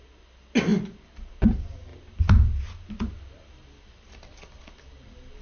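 A person coughing, three or four short coughs in quick succession, the third the loudest.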